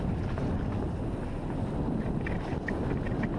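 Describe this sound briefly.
Wind buffeting the microphone of a mountain-bike action camera, mixed with the rumble of tyres over a dry dirt trail on a downhill run.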